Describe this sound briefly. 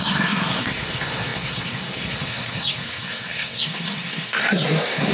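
Sliced onions sizzling as they fry in hot ghee and oil in a large aluminium pot.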